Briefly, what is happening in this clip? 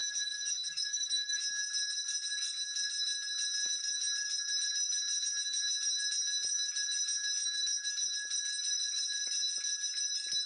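Temple bell rung without a pause, a steady high metallic ringing.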